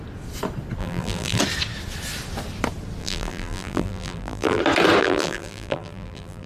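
Footsteps and small knocks in a room, with a brief scraping rustle about four and a half seconds in.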